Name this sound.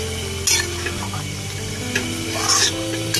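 stirring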